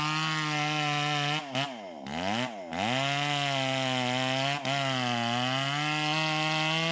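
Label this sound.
chainsaw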